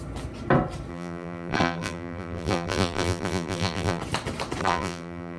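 A deck of tarot cards being shuffled by hand: two sharp snaps about a second apart, then a quick run of card clicks lasting about two seconds.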